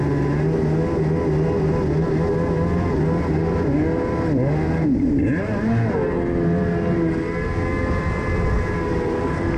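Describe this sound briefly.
1987 Kawasaki X2 jet ski's two-stroke twin engine running under way, with water rushing past the hull.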